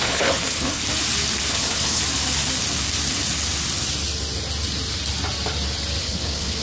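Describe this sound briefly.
Meat sizzling steadily on a hot grill.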